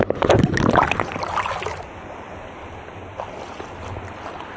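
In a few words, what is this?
water splashing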